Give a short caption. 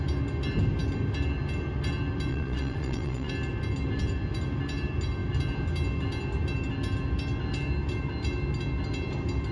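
Freight cars of a train rolling steadily through a grade crossing, a continuous low rumble of wheels on rail, with the crossing's warning bell ringing in fast, even strokes over it.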